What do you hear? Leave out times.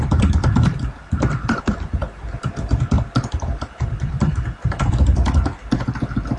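Typing on a computer keyboard: rapid, irregular key clicks in runs broken by brief pauses.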